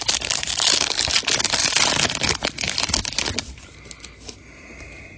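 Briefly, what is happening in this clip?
A foil wrapper of a retail football trading-card pack being torn open and crinkled.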